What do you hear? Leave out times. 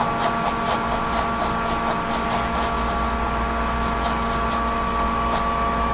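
Mechanical pencil scratching on sketchbook paper in quick, repeated shading strokes.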